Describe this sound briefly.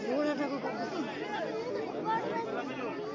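Several people talking at once: overlapping crowd chatter, with no single voice standing out.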